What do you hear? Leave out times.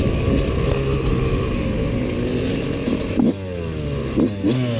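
2022 Yamaha YZ125X's 125 cc two-stroke single-cylinder engine being ridden hard. Its pitch climbs again and again and drops sharply at gear changes and when the throttle is rolled off.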